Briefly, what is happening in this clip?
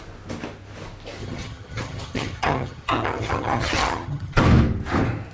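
A BMW E30's steel front core support being rocked and pulled free of the car's front end.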